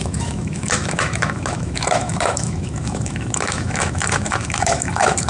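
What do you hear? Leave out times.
Dog eating dry kibble from a stainless steel bowl.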